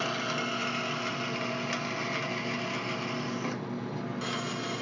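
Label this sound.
band saw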